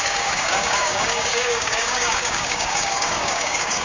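Many voices calling and shouting at once from spectators and players at an outdoor football game, overlapping so that no clear words come through.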